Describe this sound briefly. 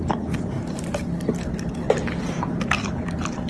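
A Doberman chewing and lip-smacking on a mouthful of banana: a quiet string of short, irregular mouth clicks and smacks.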